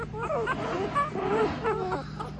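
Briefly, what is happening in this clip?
Newborn mini goldendoodle puppies whimpering and squeaking in a steady string of short, high, wavering cries, over a steady low hum.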